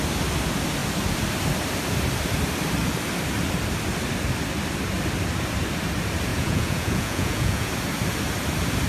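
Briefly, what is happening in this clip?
Waterfall pouring into its rocky plunge pool: a steady, unbroken rush of falling water.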